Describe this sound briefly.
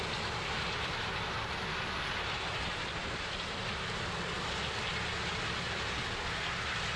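New Holland CR twin-rotor combine harvesting corn, running steadily: a deep, even engine hum under a constant rushing noise from the machine at work.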